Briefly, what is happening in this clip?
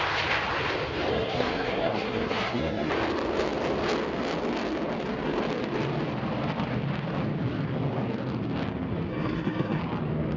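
General Dynamics F-111's two afterburning turbofans at full power: loud, rough, crackling jet noise from the aircraft climbing away.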